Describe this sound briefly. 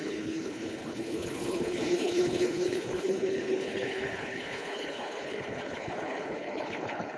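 Kintetsu commuter electric train pulling out past the platform.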